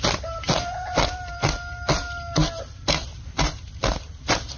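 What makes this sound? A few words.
chopping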